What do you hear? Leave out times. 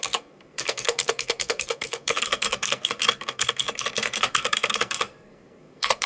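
Typing on a Pictek full-size mechanical keyboard with clicky, tactile Content blue switches: a dense run of sharp key clicks in quick bursts, broken by several brief pauses.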